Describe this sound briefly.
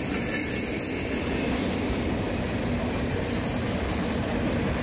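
Norfolk Southern mixed freight train rolling past: a loud, steady rumble and rattle of boxcars and lumber flatcars running on the rails.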